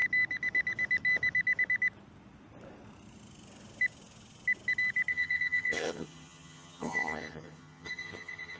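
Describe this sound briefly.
Handheld metal-detecting pinpointer beeping in rapid, high-pitched pulses as it is probed into a dug hole, a fast beep rate that marks a metal target close to its tip. The beeping comes in three spells, the last one fainter.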